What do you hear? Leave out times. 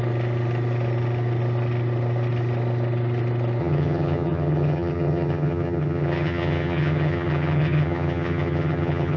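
Lathe running at a steady speed with a loud, even motor hum, while oil-dipped 600-grit sandpaper is held against a spinning antique sewing machine handwheel to polish it.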